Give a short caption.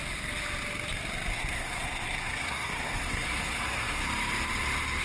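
Go-kart motor heard from on board at speed, its pitch rising and falling again and again as it accelerates and slows. Wind and rattle on the kart are mixed in.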